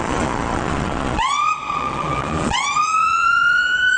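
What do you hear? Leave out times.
Fire engine siren starting up.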